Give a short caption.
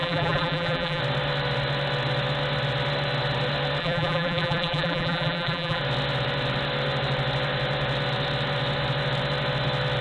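WLToys Q222G quadcopter's motors and propellers buzzing steadily in flight, heard from the drone's onboard camera.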